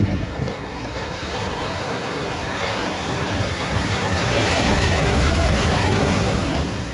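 Small waves breaking on a sandy shore and washing up the beach. The surge builds to its loudest about four and a half seconds in, then eases.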